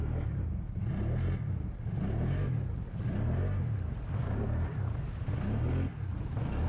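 Can-Am Outlander 850 ATV's V-twin engine revving up and down over and over, the pitch rising and falling less than a second apart, over a steady rushing noise.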